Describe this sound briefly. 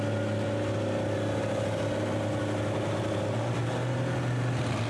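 Engines of lifted mud-bogging monster trucks running loud and steady.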